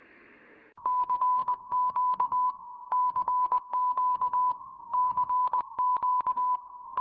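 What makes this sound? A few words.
beep tone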